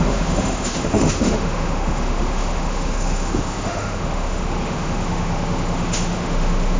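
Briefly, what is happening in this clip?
Diesel engine of a Mascarello Granmetro city bus on a VW 26.330 OTA chassis, heard from inside the cabin as the bus drives.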